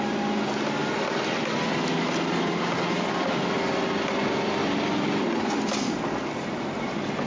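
Car engine running at low speed, heard from inside the cabin, with scattered sharp knocks and rattles as the car jolts over a rough, rutted dirt road. The engine note shifts in pitch a little past halfway.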